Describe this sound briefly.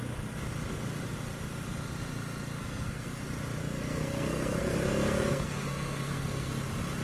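Husqvarna TR 650 Strada's single-cylinder engine running under way at a steady pace.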